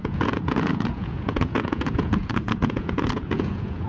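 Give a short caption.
Aerial fireworks shells bursting in a rapid, continuous barrage of overlapping bangs.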